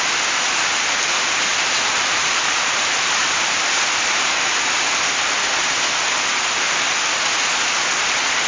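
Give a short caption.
Heavy rain falling steadily onto a wet paved street, splashing in standing water. It makes an even, unbroken wash of noise.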